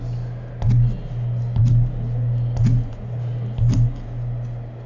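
Five sharp clicks, about one a second, each with a short low thump, over a steady low hum.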